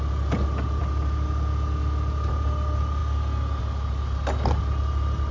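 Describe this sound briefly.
BMW E46 330Ci convertible's electro-hydraulic soft top closing, with a steady hum under the engine idling and a few sharp clicks and clunks from the top mechanism.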